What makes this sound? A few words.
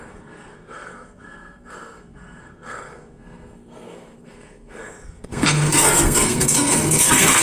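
breathing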